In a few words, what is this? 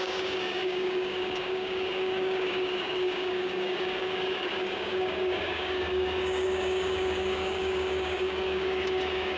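drone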